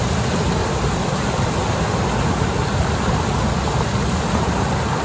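Soda Springs geyser in full eruption: the steady rushing hiss of its water jet, with a low rumble underneath.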